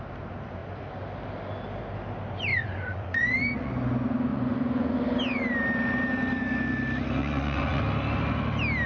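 A heavy engine running, probably a truck or work machine, which gets louder about three seconds in. Over it come three high whistling squeals that each fall in pitch and then hold steady for a second or so.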